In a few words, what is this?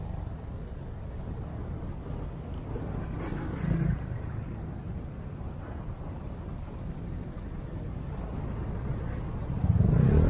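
road traffic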